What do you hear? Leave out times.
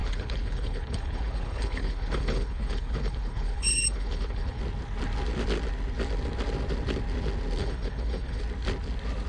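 Wind rushing over the microphone and road noise from a road bicycle being ridden, a steady low rumble throughout.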